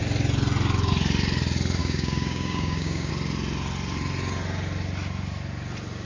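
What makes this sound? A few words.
vehicle engine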